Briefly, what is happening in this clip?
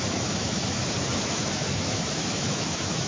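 Loud, steady rush of flowing water.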